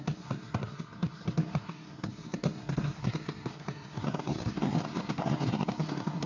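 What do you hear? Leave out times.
Fireworks display.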